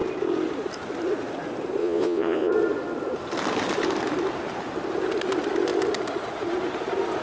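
A flock of feral pigeons cooing in repeated low phrases, one after another, with a brief rush of noise about halfway through.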